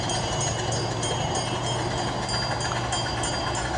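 Small 15-inch gauge steam locomotive running, a steady rumble with faint regular ticks about three to four times a second.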